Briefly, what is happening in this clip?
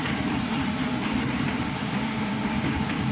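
Hakone Tozan Railway electric train running through a tunnel, heard from inside the car: a loud, steady rumble of wheels on rail with a continuous motor hum.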